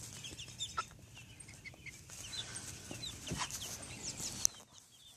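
A flock of seven-week-old chickens peeping and clucking, with many short high chirps scattered throughout. A single sharp click sounds near the end.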